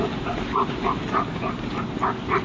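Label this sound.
dog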